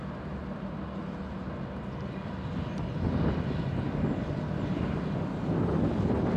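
A steady low engine hum, with a louder, rougher engine noise building from about three seconds in and still rising at the end.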